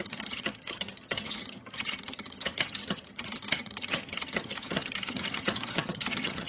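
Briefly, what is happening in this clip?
Glass marbles clicking and rattling through a wooden marble machine: a dense, fast run of small clacks as they roll along wooden tracks, swirl in a wooden bowl and ride the wooden gear-wheel lifters.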